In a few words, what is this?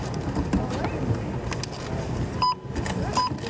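barcode scanner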